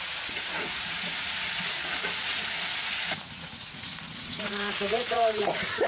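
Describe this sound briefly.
Onions, green chillies and spice pastes sizzling in hot oil in an iron kadai, stirred with a spatula.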